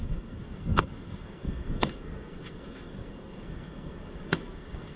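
A blade chopping into the husk of a green coconut: three sharp strikes, two about a second apart and a third near the end.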